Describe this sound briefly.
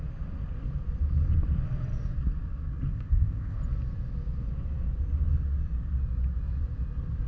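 Wind buffeting the microphone of a camera on a paraglider in flight: a continuous low rushing rumble that swells and eases unevenly.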